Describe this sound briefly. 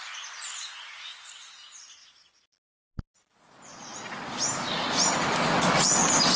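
Birds chirping many times over a steady hiss of ambient noise.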